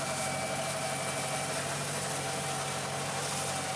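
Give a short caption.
John Deere 8R-series tractor's diesel engine running steadily under load as it pulls a reversible plough through the soil.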